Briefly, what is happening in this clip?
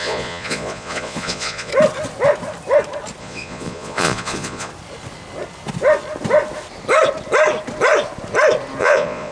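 A dog barking over and over.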